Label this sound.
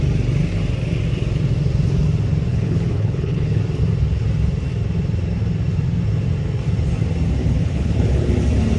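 rumble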